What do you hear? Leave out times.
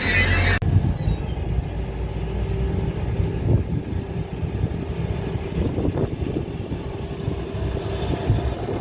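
Grand Central Class 180 diesel multiple unit running along a station platform.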